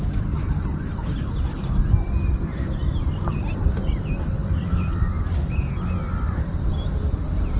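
Many birds calling in short chirps and squeaks over a steady low rumble of wind on the microphone.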